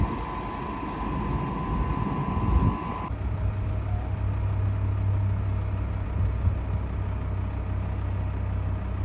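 Parked fire trucks' engines idling, a steady low hum. A steady high whine over it stops abruptly about three seconds in.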